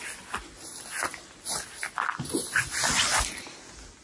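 Rustling and crinkling as the wrapped root ball of a fruit tree sapling is handled, with a patch of louder rustle near the end and a few short animal calls about a second and two seconds in.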